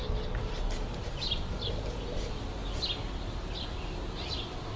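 A bird chirping: short high chirps, about six of them at irregular intervals, over a faint low rumble.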